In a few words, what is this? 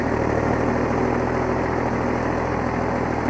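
tractor engine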